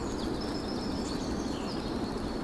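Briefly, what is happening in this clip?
Several birds singing, a continual scatter of short chirps and trills, over a steady low background hiss.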